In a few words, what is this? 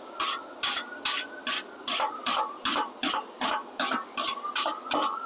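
wire brush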